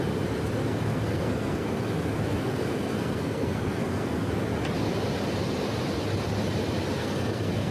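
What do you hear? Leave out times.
Swollen river rushing steadily, a dense even wash of water noise.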